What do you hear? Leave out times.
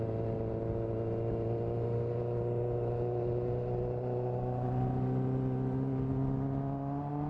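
Suzuki GSX750F inline-four motorcycle engine pulling under acceleration, its pitch climbing steadily.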